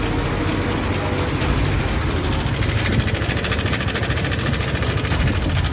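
Yamaha Aerox scooter engine running with a loud, rapid, even chopping noise, the 'helicopter' sound. The mechanic suspects a fault in the crankshaft or connecting rod.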